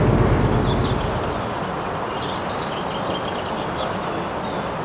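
Small birds chirping again and again over a steady hiss of outdoor background noise; a low rumble drops away about one and a half seconds in, and the whole sound slowly fades.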